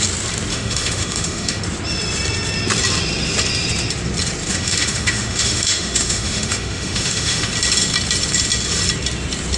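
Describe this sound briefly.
Dry sand-cement chunks crushed and crumbled by hand in an unglazed clay pot: continuous gritty crunching and crackling as the lumps break and the grit rubs against the pot. A steady low rumble runs underneath.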